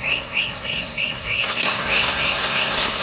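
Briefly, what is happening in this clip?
Water poured from a steel pail onto chopped taro stalks in a steel bowl, splashing steadily over them as they are washed.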